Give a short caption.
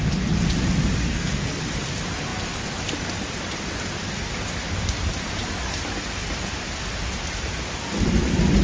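Heavy rain pouring steadily.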